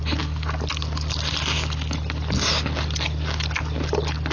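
Close-up chewing of a crispy battered fried onion stuffed with beef: irregular crunches and crackles of the fried crust between the teeth. A steady low hum runs underneath.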